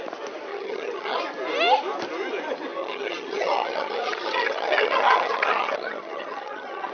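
Many overlapping voices of players and spectators chattering and shouting at a youth football match, with louder high-pitched calls about one and a half seconds in and again in the middle.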